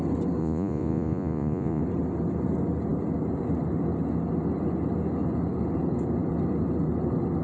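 Steady cabin noise of a Vietjet airliner in cruise flight: jet engines and airflow over the fuselage make a loud, even rumble that does not change.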